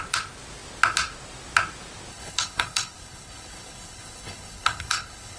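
Push buttons on top of an Xleader Bluetooth speaker clicking as they are pressed to step the volume: about ten short, sharp clicks, several in quick pairs, with a pause of about two seconds before the last pair.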